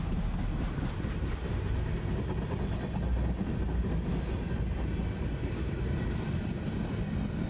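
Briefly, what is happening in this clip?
Freight train's loaded flatcars rolling past, steel wheels running steadily on the rails.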